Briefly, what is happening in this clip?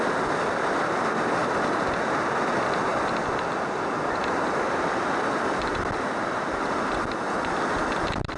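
Steady rushing of fast river rapids.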